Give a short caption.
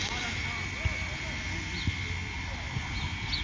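Outdoor ambience.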